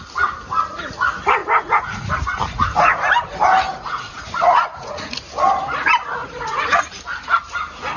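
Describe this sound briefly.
Dogs barking in rapid, repeated barks.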